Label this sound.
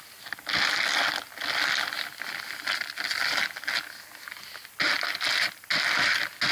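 plastic bag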